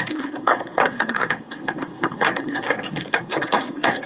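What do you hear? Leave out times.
Irregular clicks and light knocks of a Sunlite roller skate plate and its mounting bolts being handled and fitted against the sole of a leather skate boot.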